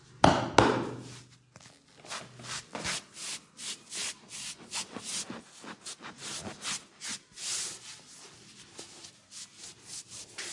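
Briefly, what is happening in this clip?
Massage hands rubbing briskly over a cotton T-shirt on a man's back and shoulders.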